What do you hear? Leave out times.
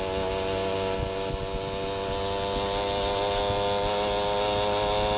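Vintage moped's small two-stroke engine running under way.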